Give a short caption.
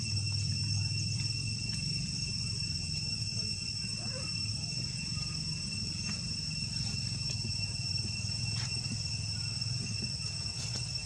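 Insects singing in a steady, high-pitched drone that never breaks, over a low background rumble.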